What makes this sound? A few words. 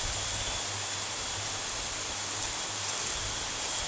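forest ambience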